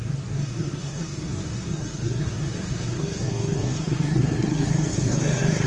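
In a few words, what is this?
engine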